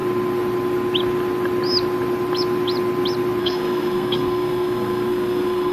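A chicken chick peeping as it hatches from its pipped egg: about seven short, high peeps between roughly one and four and a half seconds in, over a steady faint hum.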